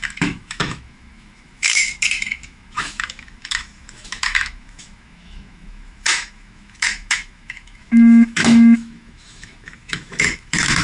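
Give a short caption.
Plastic Lego Duplo pieces clicking and knocking as they are handled and snapped together on a table, a string of sharp, irregular clicks.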